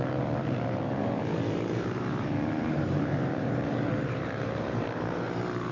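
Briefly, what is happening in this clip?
Several supermoto motorcycles racing past, their engines revving up and dropping back with each gear change, the different bikes overlapping one another.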